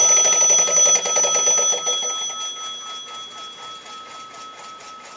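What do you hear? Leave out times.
1906 Western Clock Company pin-lever alarm clock ticking faintly.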